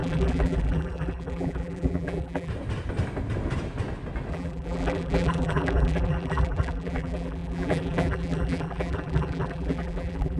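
Empty freight flatcars rolling past on steel wheels: a steady rumble with irregular clicks and clanks as the wheels cross rail joints.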